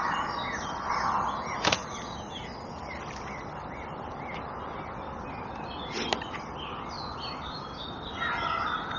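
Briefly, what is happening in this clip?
Songbirds singing and chirping.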